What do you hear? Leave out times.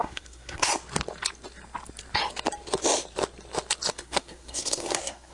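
Close-miked slurping of noodles and chewing, full of quick wet clicks and smacks.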